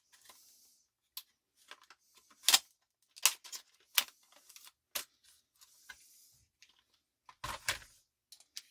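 Utility knife blade cutting into a stiff plastic blister pack: irregular sharp cracks and clicks of the plastic, with short faint scraping hisses as the blade drags along it.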